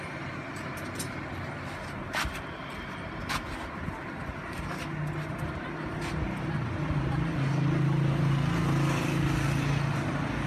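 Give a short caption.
Street and workshop background noise with a few sharp knocks.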